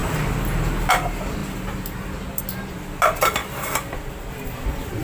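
Sharp clinks from a small stainless steel electric coffee grinder as it is handled and its clear lid is fitted: one clink about a second in, then a short cluster of clinks around four seconds.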